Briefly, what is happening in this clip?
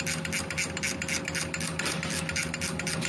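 Ratchet wrench clicking in quick runs, working a fastener on a replacement truck starter, after rustling from gloved hands around the starter. A steady faint hum runs underneath.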